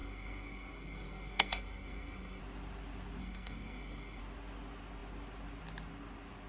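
Computer mouse buttons clicking: a quick double click about one and a half seconds in, then two single clicks about two seconds apart, over a steady low room hum.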